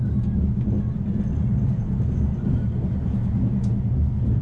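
Steady low rumble of the Afrosiyob high-speed train running at speed, heard from inside the passenger wagon, with a few faint ticks and rattles.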